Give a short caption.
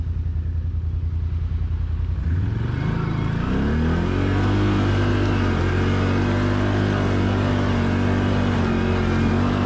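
ATV engines: one idles with a steady low drone throughout.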